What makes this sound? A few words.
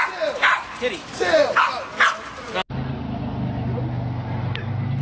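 dog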